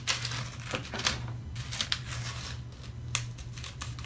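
A small plastic packet of Orbeez water beads crinkling as it is handled and cut open with scissors: a string of short crinkles and snips.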